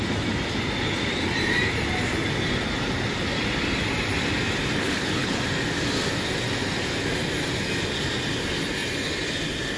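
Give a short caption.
Freight train of hopper wagons rolling past, a steady rumble of wheels on rail with a few faint wheel squeals now and then.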